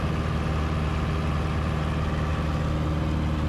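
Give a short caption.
Light airplane's piston engine and propeller running steadily in flight, heard from inside the cabin.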